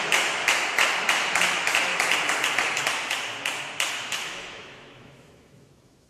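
Spectators clapping in unison, about three claps a second over a wash of crowd noise, dying away about five seconds in.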